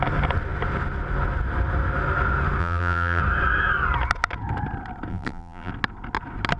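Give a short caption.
Wind rushing over a kite-borne action camera: a low rumble of wind on the microphone, with a whistling tone that slowly rises and falls in pitch and scattered clicks and ticks.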